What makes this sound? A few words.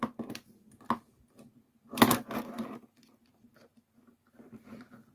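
key fob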